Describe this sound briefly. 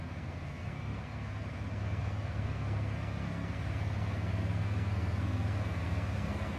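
Diesel multiple unit pulling into a station.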